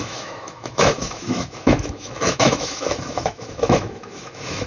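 Cardboard parcel being cut open along its packing tape, with scraping and rustling of the tape and box and a few sharp knocks as the box is handled against the table.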